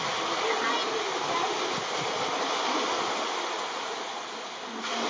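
Steady rush of running water, louder from about four and a half seconds in, with faint voices of onlookers underneath.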